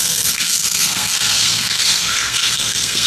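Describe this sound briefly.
Shredded vegetables and mutton sizzling in a large kadai while a perforated ladle stirs and tosses them, scraping and swishing through the mix in repeated strokes over the steady frying hiss.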